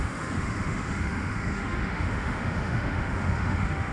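Wind buffeting a handheld microphone outdoors, a steady low rumbling noise with some hiss above it.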